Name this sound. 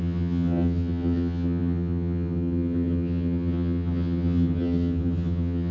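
ATV engine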